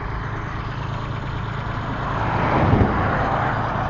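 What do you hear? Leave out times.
Road traffic passing: five vehicles go by one after another, each a swell of tyre and engine noise that rises and fades, over a steady low hum of an idling engine.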